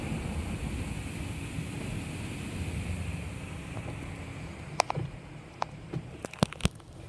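Automatic car wash tunnel heard from inside the car: a steady wash of water spray and cloth brushes on the body, rumbling and slowly fading. From about four and a half seconds in, a handful of sharp ticks and taps break through.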